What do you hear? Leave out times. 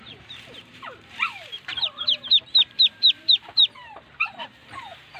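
Ducklings peeping.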